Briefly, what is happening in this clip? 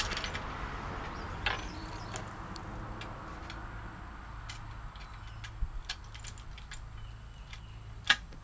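Small Sharps-style single-shot rifle being handled, with scattered metallic clicks of the action.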